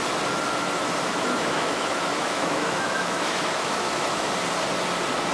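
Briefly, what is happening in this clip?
Steady, loud machine noise of a 5-gallon bottle handling and bottling line: a dense, even hiss with a faint high whine and scattered faint ticks and clicks.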